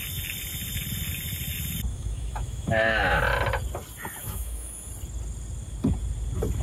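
A steady high-pitched night chorus of insects that cuts off after about two seconds. Then a cow moos once, loudly, about three seconds in, followed by a few soft knocks.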